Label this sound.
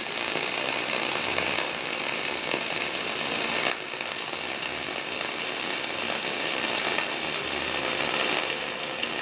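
welder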